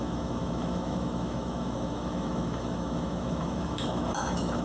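Low steady room hum, then about four seconds in a few light clinks of a fork and knife against a plate.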